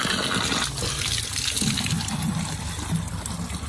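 Water from a natural spring spout running out of a pipe and pouring into a plastic bottle, filling it.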